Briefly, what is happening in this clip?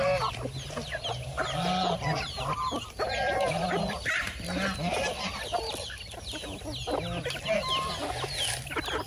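A flock of free-range chickens clucking while feeding, with many quick pecking taps and scattered calls.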